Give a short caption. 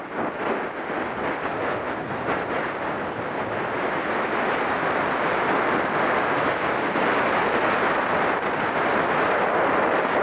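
Wind rushing across the microphone of a camera worn while skiing downhill, over the sound of sliding on packed snow.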